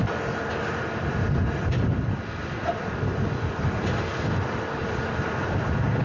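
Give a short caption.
Cat 320C excavator's diesel engine running at working speed with a steady whine over it, as the machine backfills soil.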